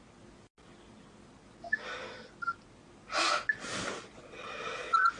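A man's loud, breathy inhales and exhales close to the microphone, starting about one and a half seconds in, with a few small clicks between them.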